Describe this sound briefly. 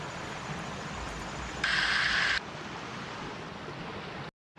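Shallow forest stream running over stones below a small cascade: a steady rush of water.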